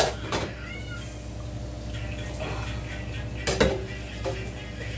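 Dishes and utensils clattering in a kitchen sink during hand washing-up: two sharp clinks, one at the start and one about four seconds in, over a steady background hum.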